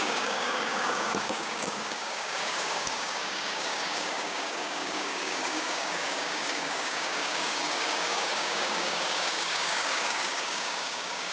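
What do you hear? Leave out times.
Lionel O-gauge model train running steadily past on three-rail track, a continuous rolling noise of motor and wheels, with two sharp clicks.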